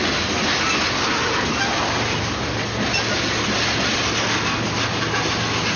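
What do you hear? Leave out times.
Long Norfolk Southern manifest freight train's cars, mostly tank cars, rolling past on the rails at a steady level.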